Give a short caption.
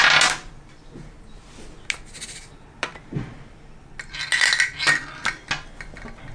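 Sound cubes from a memory-matching board game being picked up and shaken, their contents rattling in short bursts.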